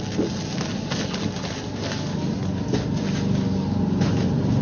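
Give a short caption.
Small cardboard boxes and packets being handled.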